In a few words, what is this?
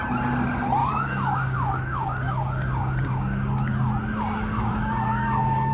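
fire truck siren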